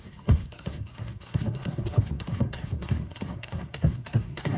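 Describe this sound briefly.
Wire whisk beating pancake batter in a glass mixing bowl.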